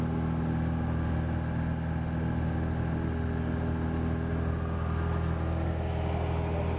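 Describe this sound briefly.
Cessna 172's piston engine and propeller droning steadily in cruise flight, heard inside the cabin.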